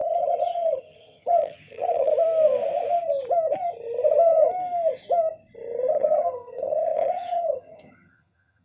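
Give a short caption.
Caged pet doves cooing.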